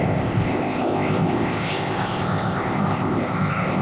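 Engines of a pack of dirt-track racing pickup trucks running hard together just after the green flag, a loud, steady, overlapping drone of several engines at once.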